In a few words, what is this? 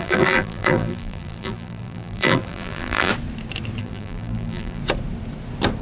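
handling noise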